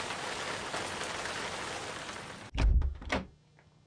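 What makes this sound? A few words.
rain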